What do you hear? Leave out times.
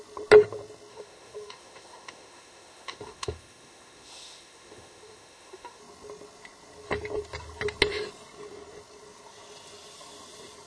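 Underwater sound picked up through a diver's video camera housing.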